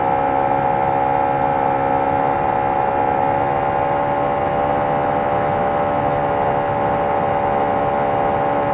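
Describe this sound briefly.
OS FT-120 Gemini II four-stroke glow twin-cylinder engine on a 25% scale RC airplane, running steadily in flight, its pitch swaying gently up and down.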